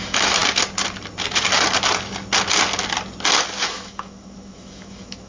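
Paper towels crinkling and rustling as they are handled, in a run of crackly bursts from about half a second in until about four seconds in.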